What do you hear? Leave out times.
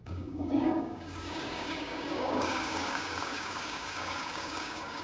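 Flushometer-valve toilet, a Kohler Highcliff Ultra bowl, flushing.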